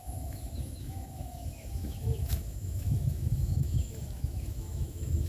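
Outdoor rural ambience: an uneven low rumble on the microphone, louder from about one and a half seconds in, with faint bird chirps and a thin steady high whine behind it.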